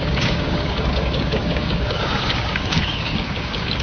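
Water sloshing against a small boat's hull over a steady low rumble, with three short sharp clicks.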